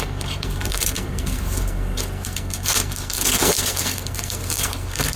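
Wrappers of Upper Deck SP Authentic hockey card packs crinkling in scattered short rustles as the packs are cut open and laid down.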